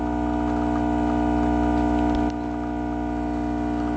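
Espresso machine pump humming steadily during a shot extraction; the hum steps down slightly in level about halfway through.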